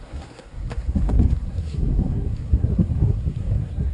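Wind buffeting and handling noise on the camera's microphone: an uneven low rumble with soft, irregular thumps.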